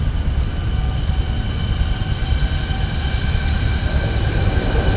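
A train passing: a steady low rumble with several high steady whining tones, growing a little louder toward the end.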